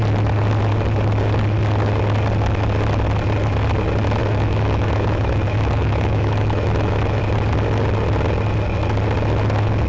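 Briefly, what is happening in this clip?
Rotax 912 ULS flat-four engine and propeller of an Aeroprakt A22LS Foxbat ultralight running steadily in flight, a loud, even low drone heard from inside the cockpit.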